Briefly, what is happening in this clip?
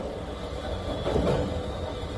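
Small narrow-gauge (762 mm) electric railcar of the Yokkaichi Asunarou Railway heard from the cab while running, with a steady rumble and hum and irregular clicks from the wheels on the track.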